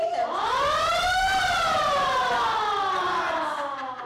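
A person's long, loud, high-pitched whoop or howl, rising in pitch for about a second and then sliding slowly down for over two seconds.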